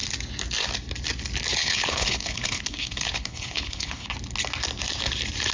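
A foil wrapper of a 2021 Topps Big League Baseball card pack being torn open and crinkled by hand: a continuous run of sharp crackling and tearing.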